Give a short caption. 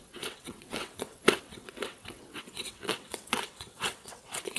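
Crunchy chocolate chip cookies being bitten and chewed.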